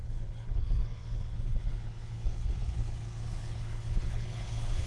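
Electric motor and propeller of a foam RC Corsair model whining in flight, growing louder near the end as it comes closer, over a strong, unsteady low rumble.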